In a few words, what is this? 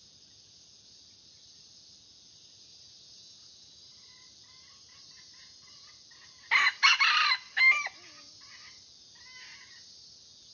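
rooster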